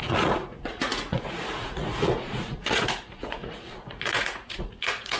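Scissors cutting through the packing tape on a cardboard shipping box: a quiet run of short, irregular scraping strokes.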